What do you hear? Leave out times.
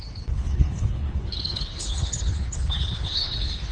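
Garden birds chirping and singing in many short, varied phrases.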